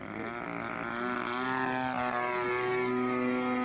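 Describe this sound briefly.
Radio-controlled Extra NG aerobatic plane flying, its engine and propeller droning and shifting up and down in pitch as the throttle and manoeuvres change.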